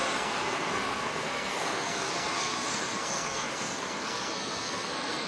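Electric passenger train rolling along the track after passing by, a steady rolling noise that slowly fades, with faint high wheel squeal now and then.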